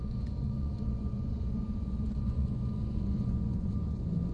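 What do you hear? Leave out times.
Cabin noise of a Bombardier CRJ-900 rolling out after landing: steady hum from its rear-mounted jet engines.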